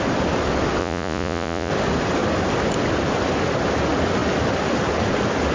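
Creek water rushing, a steady, even flow.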